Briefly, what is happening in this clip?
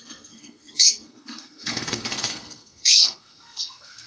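Lovebird chicks giving short, high chirps over and over at an uneven pace.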